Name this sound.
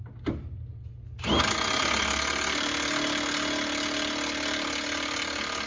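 impact wrench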